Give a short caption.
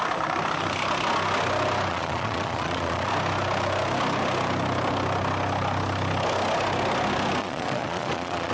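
ASILVA DFR4-550s drum chipper running and chipping wood offcuts and log pieces fed in on its chain infeed conveyor. The noise is loud and steady, with a low hum underneath.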